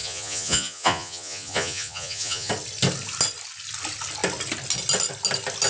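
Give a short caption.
Tap water running into a steel bowl in a kitchen sink as a hand rinses it, with clinks of metal on metal.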